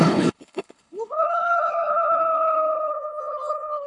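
A single long, high wail. It swoops up at the start, holds a nearly steady pitch for about three seconds, and drops away at the end. Just before it, the noisy sound of a subway car cuts off suddenly about half a second in.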